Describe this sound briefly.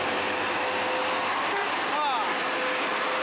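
Heavy diesel buses and a tanker truck climbing a steep uphill grade past close by, engines running under load, with people talking in the background.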